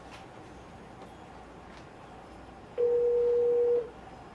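A video phone sounding a steady single-pitch ringing tone about a second long, about three seconds in; the tone repeats every four seconds.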